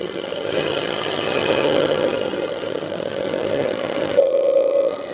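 Steady whirring machine noise from radio-controlled model trucks and construction machines, with a short pitched tone lasting under a second about four and a half seconds in.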